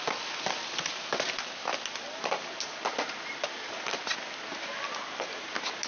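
Footsteps and shoe scuffs on stone paving and sculpture: irregular sharp taps, a few a second, over faint outdoor background hiss.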